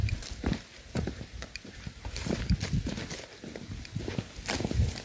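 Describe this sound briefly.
Footsteps of a person walking over dry ground and grass, a run of irregular dull thuds with small clicks.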